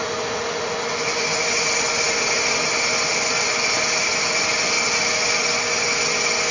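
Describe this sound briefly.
Wood lathe running with a steady hum while a drill bit held in a dedicated hand handle is fed freehand into the spinning wood blank.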